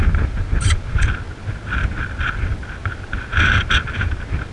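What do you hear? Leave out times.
Wind buffeting the microphone as a low rumble, with irregular short clicks and clinks over it.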